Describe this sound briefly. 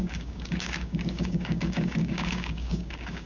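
Layers of a plastic 6x6x6 Rubik's cube being turned in quick succession while an algorithm is run: a faint, irregular run of small plastic clicks and clacks.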